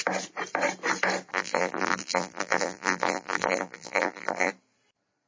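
Stone roller scraping back and forth over a shil-pata grinding slab, working fried onion, turmeric and cumin into a paste: a quick rasping rub of about four strokes a second that stops suddenly about four seconds in.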